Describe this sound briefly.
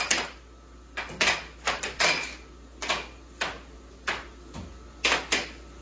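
Air hockey game: plastic mallets and puck clacking sharply and irregularly as the puck is struck and rebounds off the table's rails, over a steady low hum.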